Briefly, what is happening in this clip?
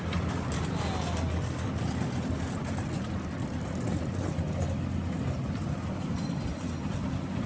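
Steady low rumble of a kiddie train ride running round its track.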